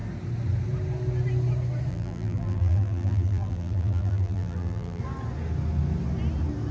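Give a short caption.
Chatter of passing crowd voices over a steady low rumble.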